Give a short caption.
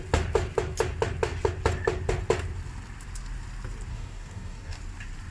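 A large knife chopping cooked meat rapidly on a cutting board.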